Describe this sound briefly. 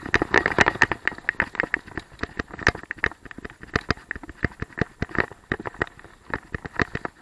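Mountain bike rattling and clicking as it runs fast down a rough dirt singletrack.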